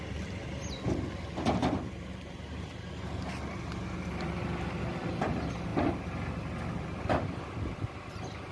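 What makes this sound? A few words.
truck engine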